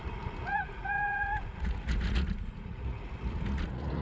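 Wind buffeting the microphone of a camera on a moving bicycle, a steady low rumble. About a second in there is a brief high two-part tone: a short blip, then a held note.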